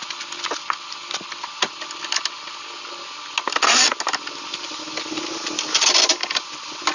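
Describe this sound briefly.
Cordless power tool running bumper bolts in, in a string of short bursts, the first winding up in pitch.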